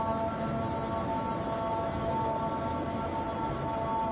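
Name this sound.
chanting voice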